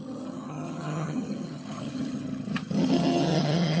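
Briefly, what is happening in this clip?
Small motorcycle engine revving under load, its pitch dipping and climbing.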